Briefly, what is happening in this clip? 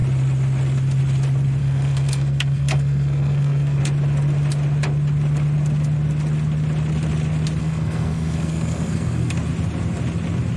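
Rain and hailstones hitting a car's roof and windshield as many sharp separate ticks, heard from inside the cabin over the car's engine hum, which rises slowly in pitch.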